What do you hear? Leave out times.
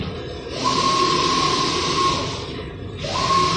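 1.8 m belt textile printer printing, its print-head carriage running back and forth with a steady whine and hiss.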